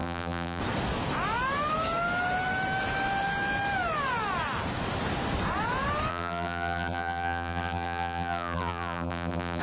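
Outdoor warning siren sounding a tsunami alert: a wail that rises, holds steady for a few seconds and falls, twice, with echoes trailing each fall, over a steady rushing noise of tsunami floodwater.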